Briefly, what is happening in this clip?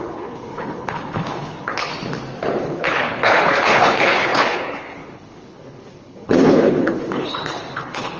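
Table tennis play.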